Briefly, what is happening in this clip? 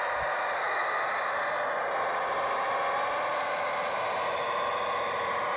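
Radio-controlled model construction machine running, its electric drive motors and gearboxes giving a steady whine of several tones.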